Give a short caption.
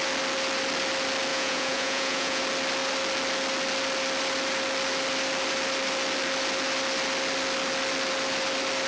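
Diesel generator set running at a steady speed: a loud, even roar with a steady hum through it.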